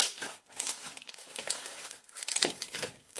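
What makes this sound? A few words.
slime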